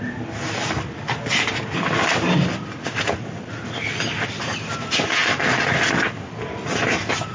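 Paper rustling and crackling as the pages of a paperback textbook are flipped. There are several short crackles, then a longer rustle about five seconds in.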